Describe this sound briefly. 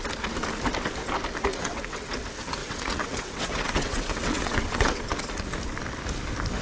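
Mountain bike descending a loose slate trail: tyres crunching and skittering over the stones, with the bike clattering over rough ground and a steady low rumble on the action camera's microphone.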